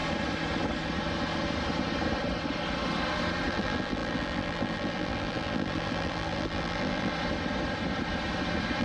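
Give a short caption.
BMW S1000XR's inline-four engine running at steady revs while the motorcycle cruises, its note holding nearly level throughout.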